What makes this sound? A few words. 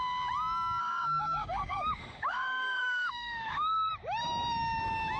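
screaming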